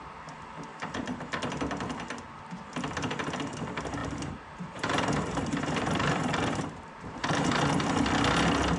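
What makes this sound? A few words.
power tool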